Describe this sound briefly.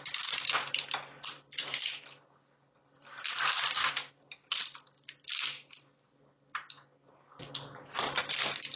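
Homemade Eatmore bar slab of chocolate, peanuts and crisped rice cereal being cut with a knife and broken apart by hand on parchment paper: irregular crunching and crackling with some paper crinkling.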